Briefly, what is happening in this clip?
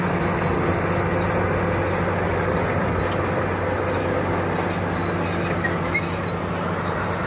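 Komatsu D65PX-12 crawler dozer's six-cylinder diesel engine running steadily as the machine moves on its tracks.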